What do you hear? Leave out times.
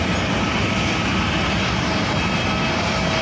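Steady jet engine and airflow noise inside an Airbus A330-300 cabin: a broad, even hiss with faint steady whining tones.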